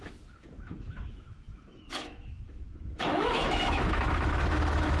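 Farm tractor engine starting about three seconds in, then running loud and steady with a deep rumble. Before it, only a few faint knocks and rustles.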